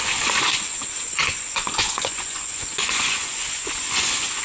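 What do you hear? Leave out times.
Oil palm fronds being chopped with a dodos, a steel chisel on a long ulin-wood pole.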